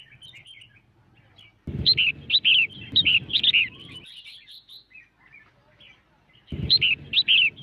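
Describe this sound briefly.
Female red-whiskered bulbul calling, the kind of call used to stir up wild-caught males.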